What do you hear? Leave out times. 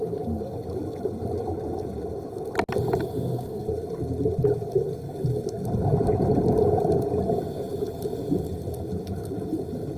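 Underwater scuba breathing.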